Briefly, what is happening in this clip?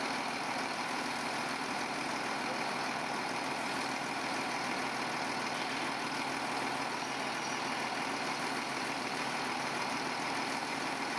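Hook-lift truck's diesel engine running steadily while its hydraulic hook arm raises.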